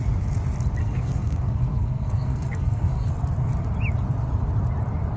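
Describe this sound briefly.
Ducklings peeping: short, high, rising calls scattered through, over a steady low rumble of wind on the microphone.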